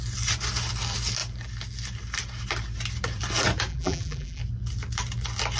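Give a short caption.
A plastic blister pack of glue being torn and peeled open by hand: irregular crinkling and crackling with a few sharp snaps of the plastic.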